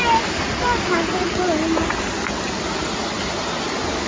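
A young child's high-pitched wordless voice: a few short calls that bend up and down in pitch over the first two seconds, over a steady background hiss, with a small click about two and a half seconds in.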